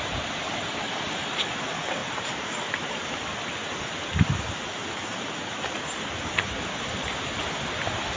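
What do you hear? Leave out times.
Steady rush of a rocky jungle stream and waterfall, with a few footsteps and sharp clicks on the dry, leafy path.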